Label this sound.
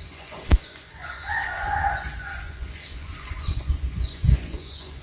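rooster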